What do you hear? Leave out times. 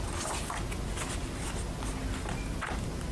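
A large paper schematic sheet being unfolded and smoothed out by hand.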